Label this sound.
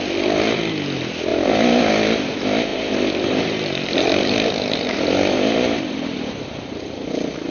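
dirt bike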